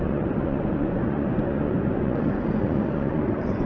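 Steady rushing roar of water pouring over a dam spillway.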